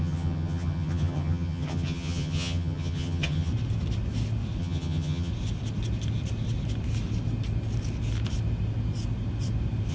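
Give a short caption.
Foam brush dabbing and rubbing acrylic paint onto a foam collagraph stamp: faint scattered taps and scratches over a steady low hum.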